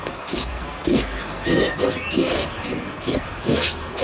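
Charcoal pencil drawn in quick strokes across a hardboard panel: a series of short, scratchy sweeps, about two a second.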